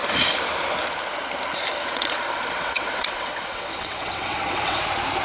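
A few sharp clicks and rustles from hands handling live freshwater crabs, a plastic bag and a leaf, over the steady hiss of a flowing hill stream.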